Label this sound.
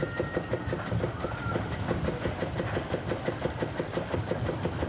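roller coaster lift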